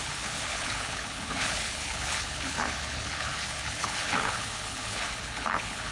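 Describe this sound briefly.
Chicken and vegetables sizzling in a hot wok as they are stir-fried with a wooden spatula.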